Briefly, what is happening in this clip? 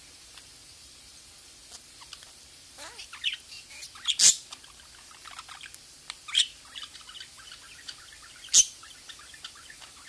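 Budgerigar chattering: soft warbling runs with short sharp chirps scattered through.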